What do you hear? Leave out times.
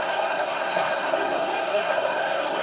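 Titan TTB705BDS bandsaw running.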